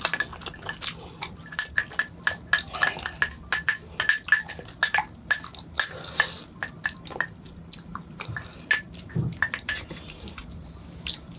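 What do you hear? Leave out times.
Close-miked eating sounds: a spoon and chopsticks clicking and clinking against a ceramic bowl, with sipping of broth and chewing.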